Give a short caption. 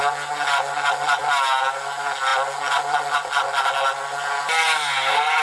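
Handheld rotary tool with a small disc spinning against a steel rivet, grinding and cleaning it: a high, steady motor whine whose pitch wavers up and down as the disc bites the metal.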